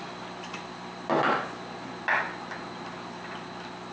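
Two sharp clacks about a second apart: a small plastic Hanna Checker handheld colorimeter being handled and set down on a wooden table.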